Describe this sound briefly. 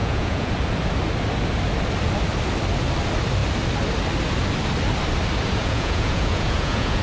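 Wachirathan Waterfall's water falling onto rock: a steady, loud rush of noise that cuts in a moment in and holds even throughout.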